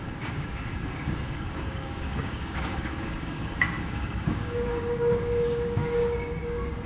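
MF67 Paris metro train moving slowly in reverse, with a steady low rumble and scattered clicks of wheels on rail. A sharp click comes about four seconds in, and a steady tone is held from about four and a half seconds in for nearly three seconds.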